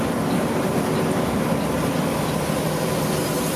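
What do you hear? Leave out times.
Steady engine and road drone inside a Mercedes-Benz OH 1626 coach cruising on a highway.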